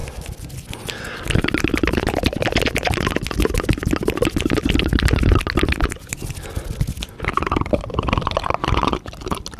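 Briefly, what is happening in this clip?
Rapid ASMR tongue and finger fluttering made right at a microphone: fast, dense clicking and smacking mouth sounds, with hands cupped over the mouth.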